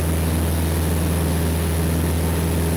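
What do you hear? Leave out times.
Single-engine light aircraft's engine and propeller running steadily in level flight, a constant low drone heard from inside the cabin.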